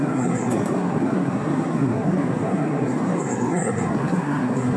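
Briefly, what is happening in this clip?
Steady urban traffic rumble.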